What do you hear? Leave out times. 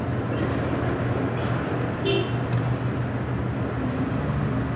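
Steady road-traffic noise.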